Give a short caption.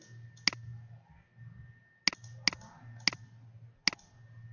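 Computer mouse buttons clicking, about nine sharp single clicks at uneven intervals, over a steady low hum.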